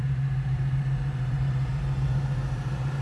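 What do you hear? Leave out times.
Car engine running steadily at low revs, heard from inside the cabin as a constant low hum while the car rolls slowly.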